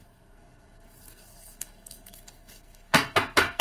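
Four quick, sharp taps of a rigid plastic card holder against the desk near the end, settling a freshly sleeved card into the holder.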